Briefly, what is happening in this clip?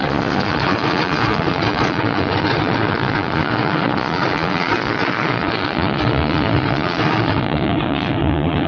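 Battery toy car running along a flexible plastic race track: its small motor whirring steadily while its wheels rattle over the ridged track segments.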